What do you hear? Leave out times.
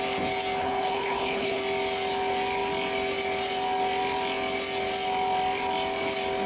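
A motor-driven machine running with a steady whine of several tones over a hiss.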